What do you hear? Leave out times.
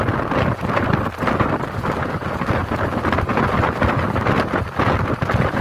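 Steady rush of wind and road noise from a moving vehicle, with wind buffeting and crackling on the phone's microphone.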